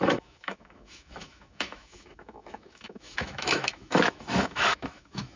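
Plastic computer keyboard being set down and slid across a wooden desktop, with its cables handled: a string of light knocks and clatters, the loudest about four seconds in.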